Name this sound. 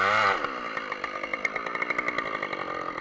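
chainsaw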